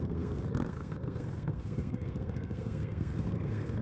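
Motorcycle engines running at low road speed: the Yamaha XJ6's 600 cc inline-four, with a cruiser motorcycle's engine running alongside. A steady low engine rumble with a brief clatter about half a second in.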